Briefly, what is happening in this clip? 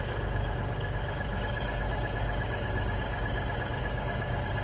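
Class 220 Voyager's underfloor Cummins QSK19 diesel engine idling steadily, heard close beneath the car, with a steady high whine alongside.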